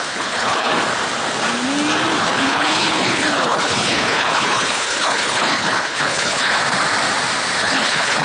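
Storm wind and heavy rain strong enough to tear roofing sheets loose: a loud, steady rush of noise, broken by a few sharp knocks.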